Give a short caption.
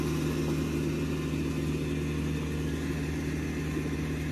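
Rice combine harvester's engine running steadily, a constant deep drone with no change in speed.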